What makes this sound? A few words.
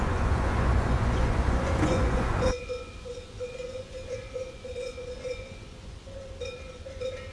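tape hiss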